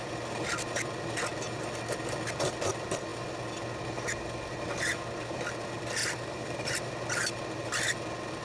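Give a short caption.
Cobalt step drill bit in a small milling machine run as a drill press, cutting holes in steel flat bar.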